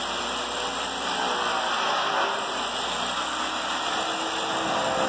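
Rotary polisher running steadily as it buffs an aluminum truck drive wheel, on the first cutting stage of polishing.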